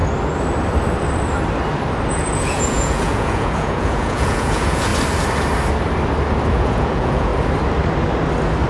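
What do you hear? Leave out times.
Busy city street traffic: a steady mix of passing cars and buses.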